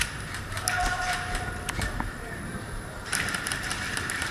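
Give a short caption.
Airsoft gunfire.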